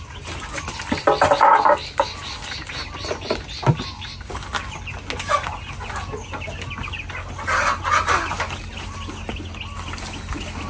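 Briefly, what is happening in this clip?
Backyard chickens clucking and calling in short, separate bursts.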